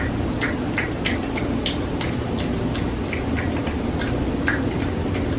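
A cat chewing a chewy homemade tuna-and-gelatin gummy treat: faint, irregular clicks of its mouth, a few a second, over a low steady hum.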